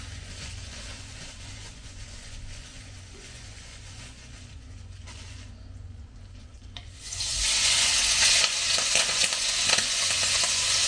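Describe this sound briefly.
Minced meat going into hot oil in a frying pan and sizzling loudly.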